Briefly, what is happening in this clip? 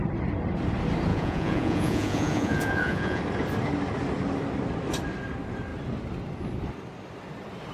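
Diesel-electric locomotive of a passenger train approaching.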